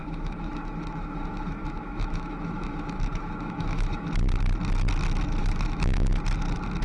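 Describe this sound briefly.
Steady, loud rumbling noise of riding a road bicycle on asphalt, picked up by a bike-mounted action camera, with the rush of air over the microphone.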